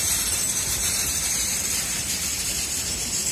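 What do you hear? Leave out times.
Freight train of tank wagons rolling past: steady rumble of steel wheels on the rails.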